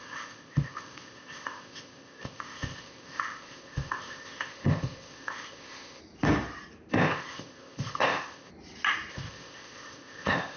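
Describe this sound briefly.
Wooden rolling pin rolling out pie dough on a floured countertop, with the dough lifted and turned by hand.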